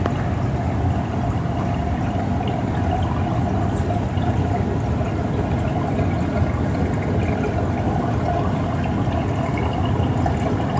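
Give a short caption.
Steady trickle and splash of water running through a large reef aquarium's circulation system.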